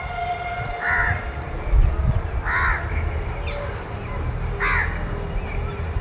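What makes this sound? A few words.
crow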